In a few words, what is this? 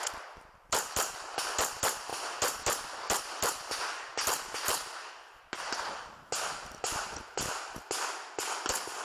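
pistol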